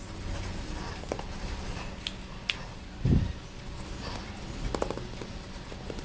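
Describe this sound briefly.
Hands patting and rubbing seasoning into raw chicken breast fillets on a plastic cutting board: scattered light taps and clicks.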